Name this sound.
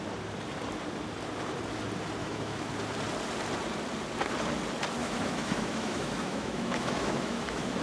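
motorboat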